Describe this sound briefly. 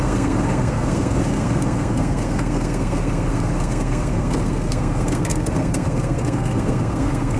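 De Tomaso Pantera's V8 engine running at speed on the track, heard from inside the car with rough road and wind noise.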